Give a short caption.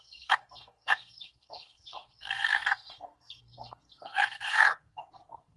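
Village chickens clucking around a coop, over a near-constant run of quick, high chirps.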